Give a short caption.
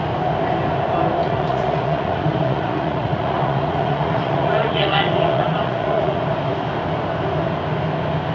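Siemens Inspiro metro train running through a tunnel, heard from inside the driver's cab.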